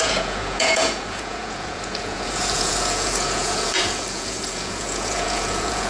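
Garlic and parsley butter sizzling as it melts in a hot frying pan, stirred with a metal spoon that scrapes and knocks against the pan about four times, loudest about a second in.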